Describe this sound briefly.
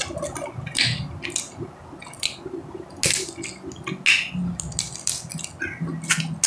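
Blue crab legs and shell being cracked and snapped apart by hand close to the microphone, many sharp cracks at irregular intervals, with chewing between them.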